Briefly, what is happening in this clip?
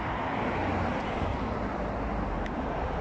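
Steady road traffic noise from passing vehicles, heard from a moving bicycle on a city street.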